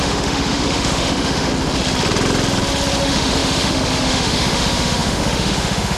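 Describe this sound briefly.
Go-kart engine heard on board, its pitch rising and falling as the kart accelerates and slows around the track.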